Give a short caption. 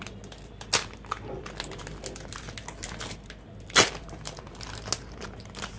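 Candy bar wrapper being opened by hand: scattered light crackles.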